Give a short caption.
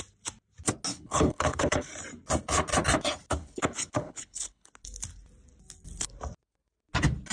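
Chef's knife chopping a red onion on a wooden cutting board, a quick run of crisp cuts striking the board.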